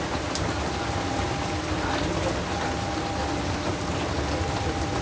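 Steady rain falling, an even hiss of rain on the ground and foliage.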